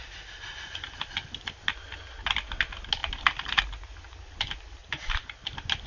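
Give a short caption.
Computer keyboard being typed on: quick, irregular runs of keystrokes with short pauses between them, over a steady low hum.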